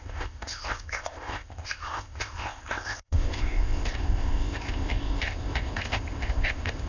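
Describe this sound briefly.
Ice being bitten and crunched close to the microphone, a dense run of sharp cracks and crackles.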